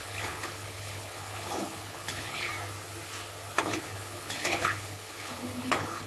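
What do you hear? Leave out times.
Mochai (field bean) kernels deep-frying in a kadai of hot oil: a steady sizzle.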